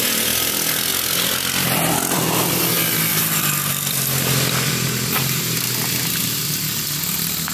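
Small off-road vehicle engine running steadily, growing gradually fainter toward the end. A couple of sharp ticks come just before the end.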